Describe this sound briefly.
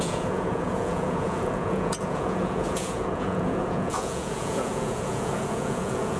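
Steady loud rushing hum of a commercial kitchen's gas stove and extraction running.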